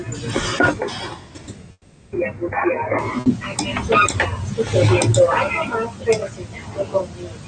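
Indistinct, low speech coming through a video call, broken by a few sharp clicks or clinks in the second half.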